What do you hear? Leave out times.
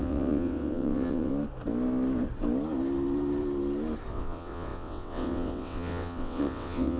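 Dirt bike engine being ridden on a rough trail, revving up and down again and again, its pitch rising with each burst of throttle. Scattered short knocks run through it.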